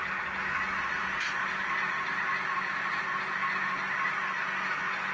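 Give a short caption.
HO scale model train running on the layout's track: a steady whir and rattle of wheels and motor over a low hum.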